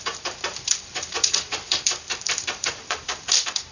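Wood fire in an open brick fireplace crackling: a quick, uneven run of small sharp snaps with an occasional louder pop, one of them about three and a half seconds in.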